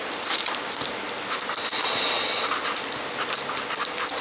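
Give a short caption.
Black felt-tip marker drawing quick short strokes on paper: a run of scratches and taps as the tip touches down, with a few longer squeaky strokes.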